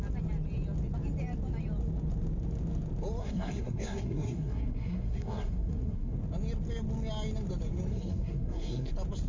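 Steady low rumble of a car's engine and road noise inside a taxi cabin, with people talking over it.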